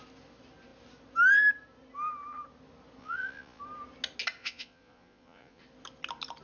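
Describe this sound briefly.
Red-lored amazon parrot giving a string of short rising whistles.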